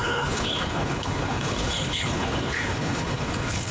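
Busy road traffic: a steady rumble of engines, with short horn toots at the start and again about two seconds in.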